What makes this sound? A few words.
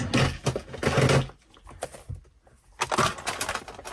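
paint marker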